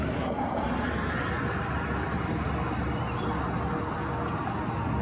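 Union Pacific diesel locomotives rolling past in a light-engine move: a steady low engine drone with wheel and rail noise, and two short knocks about half a second in.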